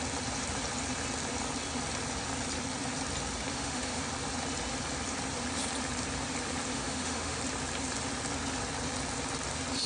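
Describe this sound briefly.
Steady low hum with a pot of napa cabbage soup simmering under its lid on the stove.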